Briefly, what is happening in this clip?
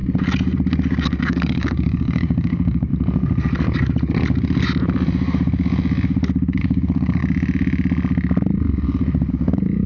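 Yamaha Raptor 700 ATV's single-cylinder engine running under changing throttle, its pitch rising and falling, with rattling and scraping as the quad rides through brush.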